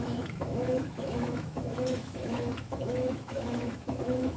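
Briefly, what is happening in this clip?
Consul 13 kg top-load washing machine agitating a duvet in water.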